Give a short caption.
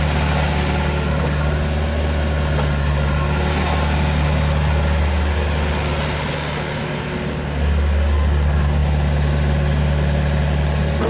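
Neuson 6003 RD mini-excavator's diesel engine running steadily while the boom, arm, bucket and swing are worked.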